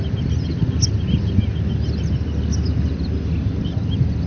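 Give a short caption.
Outdoor ambience.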